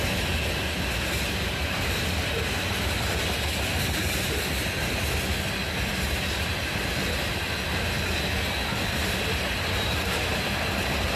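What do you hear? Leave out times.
Freight train of tank cars rolling past: a steady rumble of steel wheels on rail with clickety-clack from the rail joints and a faint, steady high whine above it.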